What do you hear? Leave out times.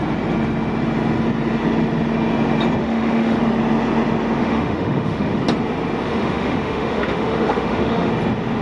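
Heavy rotator wrecker's diesel engine running steadily, powering the boom hydraulics while it lowers a suspended forklift.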